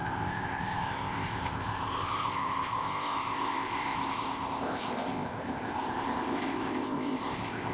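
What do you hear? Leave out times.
Car engines revving hard, rising and falling in pitch, with tyres squealing and skidding as cars drift on a track.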